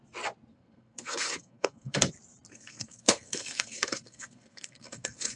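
Cardboard card boxes being handled on a table with a few knocks and clicks, then from about three seconds in the crinkling and tearing of plastic shrink wrap being pulled off a sealed box of baseball cards.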